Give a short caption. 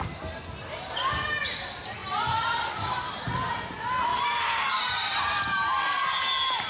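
A volleyball rally in an echoing gym.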